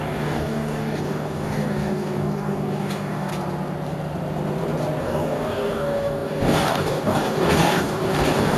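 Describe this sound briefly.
Irisbus Citelis city bus's diesel engine idling at a stop: a steady low hum with a constant pitch.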